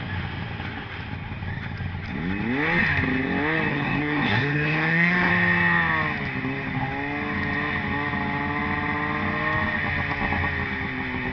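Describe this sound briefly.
Snowmobile engine under way in deep snow, revving up and down with the throttle.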